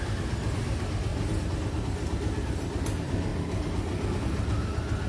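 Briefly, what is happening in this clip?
Honda Tiger's 200 cc single-cylinder four-stroke engine idling steadily.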